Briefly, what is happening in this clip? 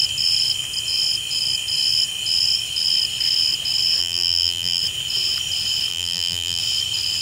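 Evening insects such as crickets.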